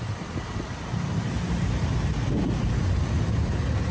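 Wind rumbling on the microphone of a moving motorbike, over its engine and the surrounding street traffic; the rumble grows louder about a second in.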